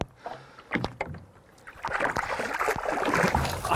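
A few light knocks against an aluminum boat hull, then, about two seconds in, water splashing at the boat's side as a lake trout is released from the angler's hands.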